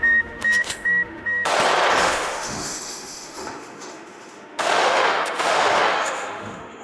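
Sputnik 1's radio signal: a steady, high single-pitched beep repeating about two and a half times a second, which stops about one and a half seconds in. After it come two loud rushes of noise, each fading out over a second or two.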